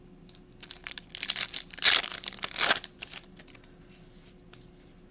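Foil wrapper of a 2015 Topps Valor Football card pack being torn open and crinkled by hand: a run of crackling rustles between about a half and two and a half seconds in, loudest near the middle.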